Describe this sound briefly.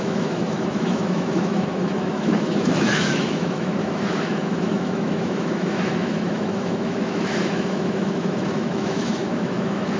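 Route bus engine and road noise heard from inside the cabin as the bus drives along: a steady low drone with a constant hum.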